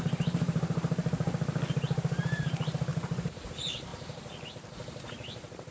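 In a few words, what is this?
engine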